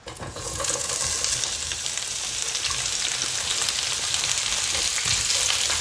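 Chopped onion dropping into hot vegetable oil in a frying pan and sizzling. The sizzle builds over the first second to a steady hiss as more onion is scraped in from a steel bowl with a wooden spatula.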